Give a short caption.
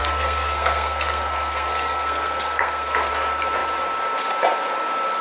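Chicken pieces frying in shallow oil in a non-stick pan, a steady sizzle with scattered pops and crackles, as the fried pieces are lifted out with a slotted spoon.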